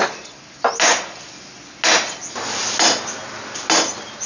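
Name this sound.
hammer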